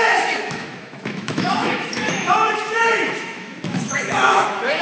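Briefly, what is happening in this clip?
Basketball bouncing on a hardwood gym floor during a youth game, in a large echoing hall.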